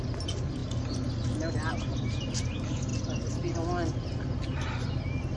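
Outdoor ambience: a steady low rumble with a few faint, short bird chirps and faint, indistinct voices.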